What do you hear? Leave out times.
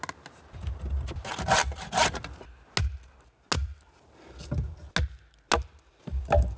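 Wood being chopped and knocked with a hand tool: a run of sharp, irregular chops on logs, with stretches of scraping and handling of wood between them.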